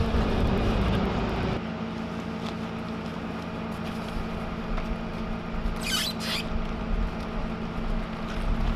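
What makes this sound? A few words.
tow truck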